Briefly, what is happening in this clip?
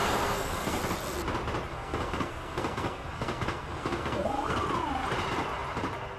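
A train passing.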